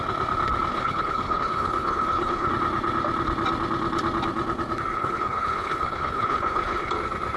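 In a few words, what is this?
tractor engine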